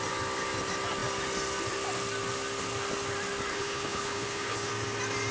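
Tow boat's engine running steadily at speed, its even hum under a constant rush of wind and water noise.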